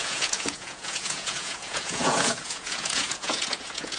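A plastic bag rustling and crinkling as it is pulled down from overhead rafters, with scrapes and small knocks. A brief pitched sound, like a creak or a grunt, comes about two seconds in.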